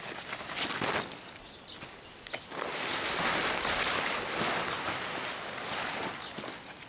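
Nylon tent fabric rustling and flapping as a tent is unpacked and handled, after a single sharp slap about half a second in.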